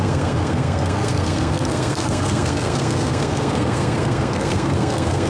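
Melted butter pouring in a steady stream from a pot onto a pan of pulled chicken, over a steady low hum.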